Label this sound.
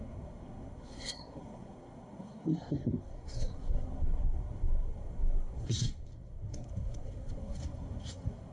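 plastic packaging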